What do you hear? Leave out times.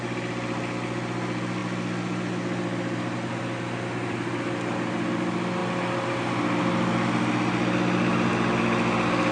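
Kramer compact wheel loader's diesel engine running as it drives and raises its loader arm with a loaded pallet box, its pitch shifting several times as the engine speed changes.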